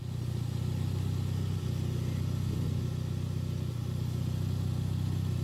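Toyota 3S-GTE turbocharged four-cylinder engine idling steadily on a Link Storm aftermarket ECU, running for the first time in about two years. It gets a little louder in the first half second, then holds an even idle.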